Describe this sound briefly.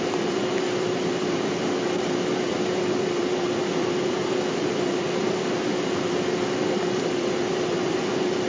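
Steady hum with an even hiss, unchanging in level, with no separate events.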